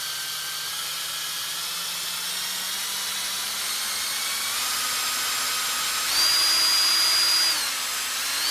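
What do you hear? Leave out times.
Medium-size power drill running.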